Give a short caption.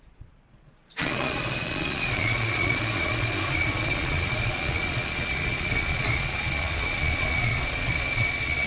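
Power drill boring into a plywood backboard.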